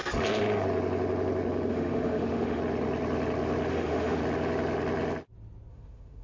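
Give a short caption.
An engine starting up with a rapid rattle.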